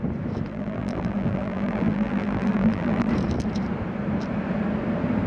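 Typhoon wind and rain rushing over the microphone, a loud steady noise with a low rumble underneath and a few small clicks.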